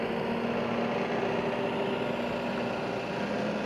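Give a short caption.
Gradall telehandler's diesel engine running steadily close by.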